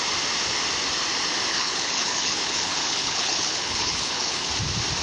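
Waterfall rushing down rock slabs into a pool, a steady even rush of water. Near the end, wind buffets the microphone with low rumbles.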